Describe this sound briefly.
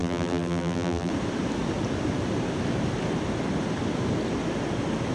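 Creek water rushing over rocks below a small spillway.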